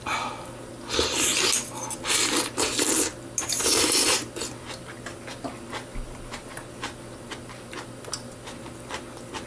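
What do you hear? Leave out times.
Metal chopsticks and a spoon clinking and scraping against a stainless steel pot of ramen as the noodles are fished out of the broth, with short noisy slurps of noodles now and then.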